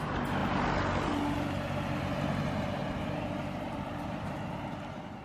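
A motor vehicle driving past, engine and tyre noise loudest about half a second in and then slowly fading away.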